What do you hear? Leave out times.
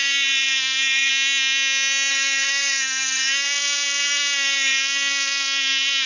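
Cox .049 glow engine with a 5x4 prop.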